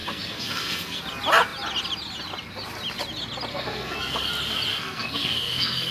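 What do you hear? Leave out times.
A flock of free-ranging desi chickens feeding: a mother hen clucking while her chicks keep up many short, high peeps. A few sharp taps stand out now and then.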